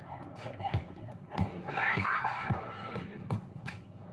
Soundscapes > Urban
Jovenes juegan al basket en cancha Bolivia
Young people chat and play football and basketball in a court at night in Santa Cruz de la Sierra, Bolivia.
de, Cruz, Basketball, South, Court, la, Santa, Sierra, Youngsters, football, field, Bolivia, America, recording